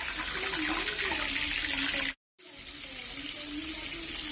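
Whole fish frying in hot oil in a wok, a steady sizzling hiss. The sound cuts out abruptly about two and a half seconds in, then the sizzle picks up again a little quieter.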